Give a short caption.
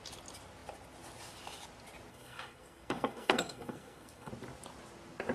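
A metal Joint Genie doweling jig, its clamp and wooden boards being handled and set in place: scattered knocks of wood and metallic clinks and clicks.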